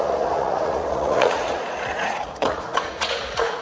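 Skateboard wheels rolling over smooth concrete with a steady gritty rumble. In the second half this gives way to about four sharp wooden clacks and knocks of the board.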